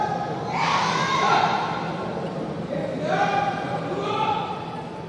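Several long, held, high-pitched shouts from people in the competition hall, about four calls over the room's low hum, fading near the end.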